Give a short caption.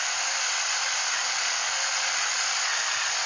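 Flafster battery-powered electric pepper grinder running steadily, its small motor driving the burr as it grinds black peppercorns on the fine setting. The sound is a continuous high-pitched grinding buzz.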